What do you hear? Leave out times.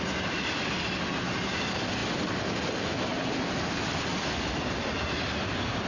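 Autorack freight cars rolling past: a steady loud rumble of steel wheels on the rails, with clicking over the rail joints and a faint, wavering wheel squeal.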